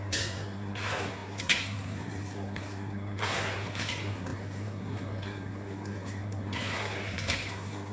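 Cashew pieces scooped by hand from a plastic bowl and scattered over raw semolina batter in a round metal tray: brief rustles at intervals and one sharp click, over a steady low hum.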